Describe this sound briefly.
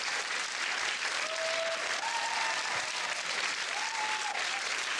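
Studio audience applauding steadily, with a few short shouts rising above the clapping.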